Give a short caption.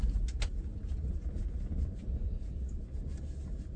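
Subaru XV hybrid driving slowly up a gravel track, heard from inside the cabin: a steady low rumble of engine and tyres on gravel, with scattered clicks and knocks from stones.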